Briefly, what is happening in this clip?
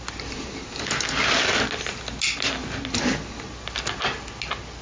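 Irregular small clicks, taps and brief rustles of hands handling small hard parts and packaging.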